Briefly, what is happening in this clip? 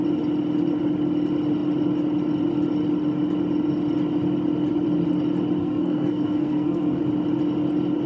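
Steady mechanical hum with one strong low tone and fainter higher tones, unchanging throughout.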